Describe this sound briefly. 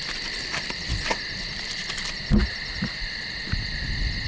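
Aluminium foil crinkling and rustling in dense bursts as it is wrapped by hand, over a steady high chorus of night insects.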